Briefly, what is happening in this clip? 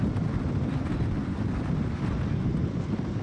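Wind buffeting the microphone of a moving vehicle as it travels along a road. It makes a steady, loud, low rumble, with the vehicle's running noise mixed in.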